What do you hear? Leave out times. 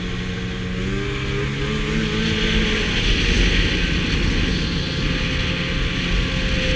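Arctic Cat snowmobile engine running at high, steady revs.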